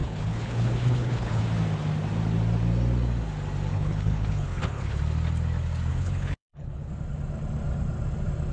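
An off-road 4x4's engine revs up and down as it drives through a shallow stream, with water splashing from the wheels. After an abrupt cut about two-thirds of the way through, an engine runs steadily.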